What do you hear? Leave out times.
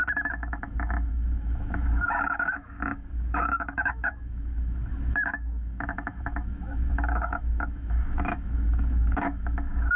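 Wind rushing over a wing-mounted camera's microphone in hang glider flight: a heavy, steady buffeting rumble, with irregular fluttering and brief whistles over it.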